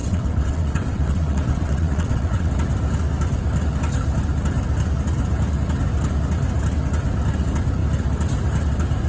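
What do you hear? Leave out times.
GE ES44AC locomotive's GEVO-12 V-12 diesel engine idling steadily.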